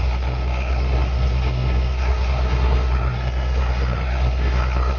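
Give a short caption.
Ride-on double-drum asphalt roller running with a steady, deep drone while it compacts a fresh asphalt patch.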